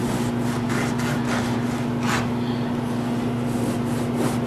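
Knife sawing through a crusty loaf of bread on a wooden cutting board: faint, irregular rasping strokes over a steady low hum.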